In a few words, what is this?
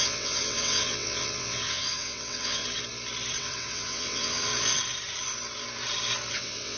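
grinder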